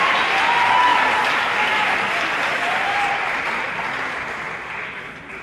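Rink audience applauding and cheering, with a few voices calling out, dying away over the last couple of seconds.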